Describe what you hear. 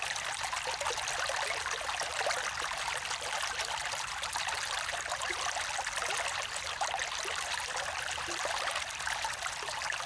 Soundscapes > Nature
r17 babbling brook
Field recording. Babbling brook. Recorded April 7th, 2025 on iPhone 11 version 16.2 with Voice Memos application. No additional microphones, mufflers or hardware used in recording. Pure sound, pure nature. No edits. Feint bird call nearing the end.